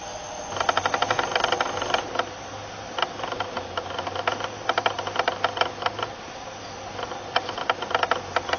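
Rainforest ambience with a steady high-pitched insect whine. From about half a second in until near the end, bursts of rapid clicking rattles come and go.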